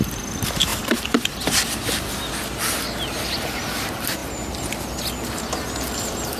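Two sharp knocks about half a second in, then small birds chirping, high and brief, over a steady outdoor hiss.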